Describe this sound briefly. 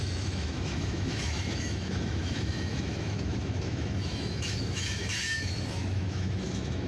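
Freight train of steel-coil cars and flatcars loaded with steel beams rolling past close by: a steady rumble of steel wheels on rail. Short high-pitched wheel squeals break out several times.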